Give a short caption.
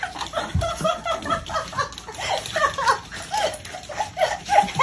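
A woman laughing while corgi puppies whine and yip as they play and climb on her, with many short rising-and-falling calls.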